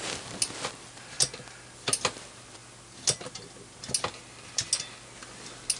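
Irregular light clicks and taps, about ten, as the metal chassis of a disassembled full-height floppy drive mechanism is handled and its parts knock together.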